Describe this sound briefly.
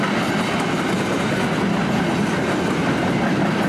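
Freight train of loaded container flat cars rolling past close by: a loud, steady rumble of steel wheels on the rails with a thin steady ringing tone above it.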